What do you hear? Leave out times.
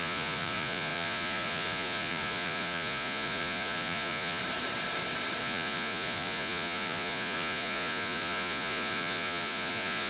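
Electric kitchen blender running continuously, a steady motor whine over a noisy rush, blending onions, garlic and lemon.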